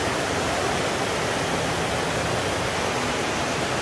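Steady rushing of a stream's flowing water, an even hiss with no breaks.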